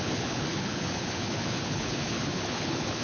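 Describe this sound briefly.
Industrial tomato washing machine running: a steady rush of water from spray nozzles and a bubbling wash tank, with the machine's motor running underneath.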